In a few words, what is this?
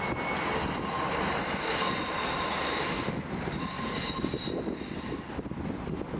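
train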